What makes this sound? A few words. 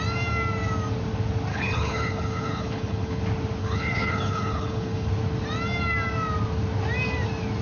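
cat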